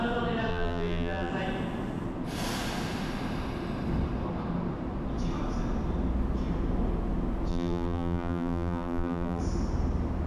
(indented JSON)
{
  "title": "tokyo - kiyosumishirakawa - train station",
  "date": "2010-07-26 10:09:00",
  "description": "at the train station - anouncements, signs, train driving in\ninternational city scapes - topographic field recordings",
  "latitude": "35.68",
  "longitude": "139.80",
  "altitude": "6",
  "timezone": "Asia/Tokyo"
}